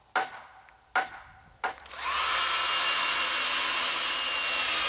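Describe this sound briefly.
A claw hammer driving 3-inch galvanized common nails into treated lumber rim joists: a few scattered strikes.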